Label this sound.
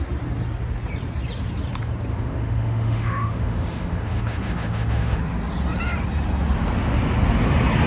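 cat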